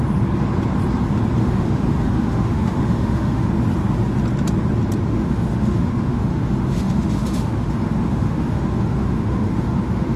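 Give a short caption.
Steady cabin noise of a Boeing 737-800 on approach: the rumble of its CFM56 engines and the airflow along the fuselage, heard from inside the cabin, with a faint steady tone over it.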